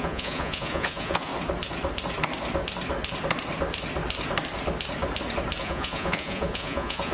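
Hand forging: rapid, evenly spaced hammer blows, several a second, ringing off red-hot steel on an anvil, over a steady rushing noise.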